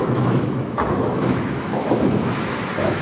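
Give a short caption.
Bowling-alley background din: a steady rumble with several sharp knocks and clatters.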